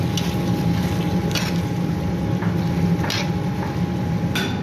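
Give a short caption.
Steady machine hum with a constant whine running through it, like a kitchen appliance or extractor fan, broken by about half a dozen short clicks and scrapes of a spoon against a steel pot.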